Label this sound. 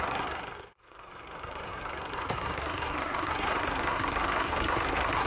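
engine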